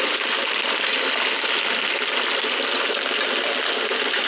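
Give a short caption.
Shredded vegetables and meat sizzling and crackling in hot oil in a pan as they are stir-fried with metal tongs.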